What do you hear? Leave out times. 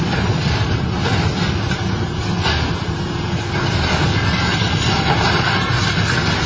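Hydraulic excavator's diesel engine running steadily under load.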